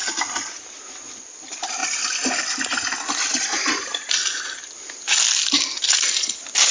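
Leaves and brush rustling and crackling as someone pushes through forest undergrowth, with two short, louder bursts of noise near the end.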